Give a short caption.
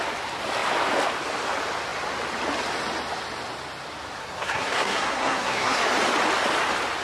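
Sea waves washing onto a beach.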